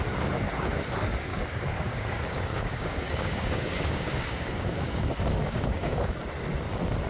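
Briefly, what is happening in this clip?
Strong wind buffeting the microphone with a heavy low rumble, over storm waves breaking and surf washing up a pebble beach.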